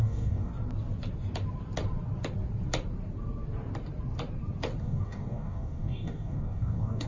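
Sharp, irregular clicks, roughly two a second, over a steady low rumble.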